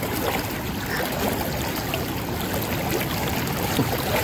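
Steady rush of river current flowing over rocks, with one brief, sharper sound near the end.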